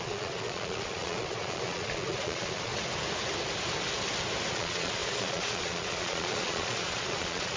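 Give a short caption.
Steady rush of water from a mountain stream cascading over rocks into a rock pool.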